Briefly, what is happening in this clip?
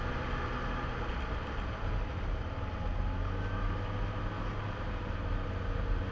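Snowmobile engine running steadily under the rider while cruising along a trail.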